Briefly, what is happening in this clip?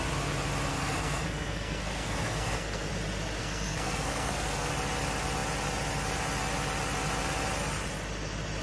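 Kioti RX7320 tractor's diesel engine idling steadily.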